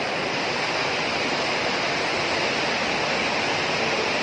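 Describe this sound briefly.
Mountain stream rushing over small cascades and boulders in a rock gorge: a steady, even rush of water.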